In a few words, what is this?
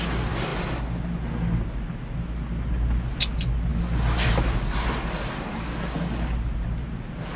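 cable car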